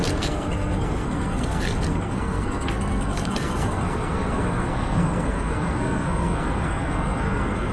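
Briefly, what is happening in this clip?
Steady road and wind noise of a moving electric scooter, picked up by a camera strapped to the rider's chest.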